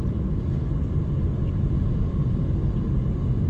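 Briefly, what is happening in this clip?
Steady low rumble of a car driving along a road: engine and tyre noise heard from inside the cabin.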